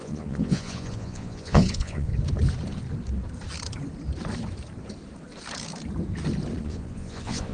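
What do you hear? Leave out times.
Canoe paddle strokes dipping and splashing in calm water, irregular small splashes and drips throughout.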